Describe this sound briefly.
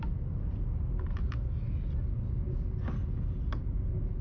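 Steady low rumble of a Chinese high-speed train's passenger cabin while the train runs.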